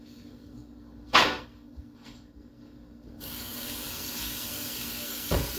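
A single sharp knock about a second in, then a kitchen sink tap is turned on about halfway through and water runs steadily into the sink.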